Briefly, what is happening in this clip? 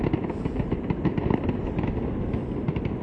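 Fireworks going off in rapid succession: many sharp bangs and crackles over a steady low rumble.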